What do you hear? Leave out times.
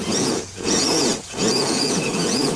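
Traxxas E-Maxx 3906 RC monster truck driving through weeds and brush: many short bursts of electric motor and drivetrain whine as the throttle is blipped, mixed with plants rustling and snapping under the tyres.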